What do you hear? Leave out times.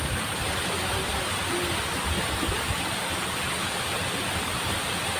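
Steady rush of water flowing in a small ditch.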